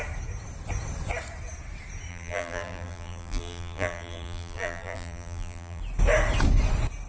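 Dog barking on and off, short separate barks about once a second, over a steady low rumble. A louder noise lasts nearly a second about six seconds in.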